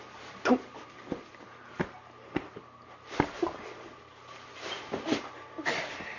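Bubble wrap being popped by hand: about ten sharp pops, irregularly spaced, with faint rustling of the plastic between them.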